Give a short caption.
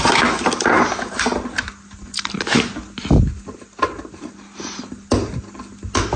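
Small metal parts of a dismantled Shimano BL-M8000 brake lever being handled, making irregular clicks, knocks and scrapes.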